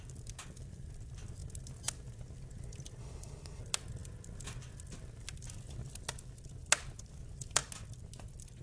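Wood fire in a fireplace crackling with irregular sharp pops, the two loudest about six and a half and seven and a half seconds in, over a steady low rumble.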